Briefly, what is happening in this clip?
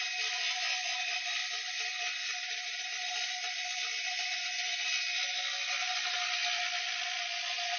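Homemade table saw, its blade driven by a battery-powered motor, running and ripping a sheet of plywood along the fence.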